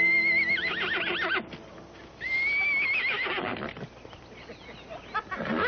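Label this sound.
horse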